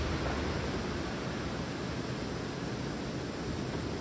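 Steady heavy rain pouring down, an even rushing hiss.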